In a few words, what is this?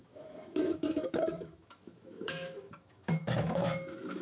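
faucet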